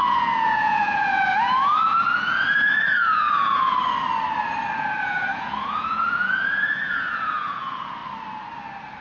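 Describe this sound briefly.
Ambulance siren in a slow wail.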